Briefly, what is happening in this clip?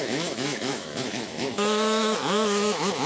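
A small gasoline engine of outdoor power equipment runs loud and steady, its pitch wavering as the load changes.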